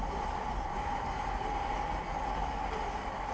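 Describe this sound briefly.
Road and engine noise inside a moving car: a steady low rumble with tyre roar.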